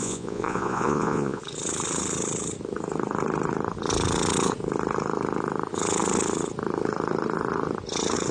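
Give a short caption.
Tabby cat purring steadily.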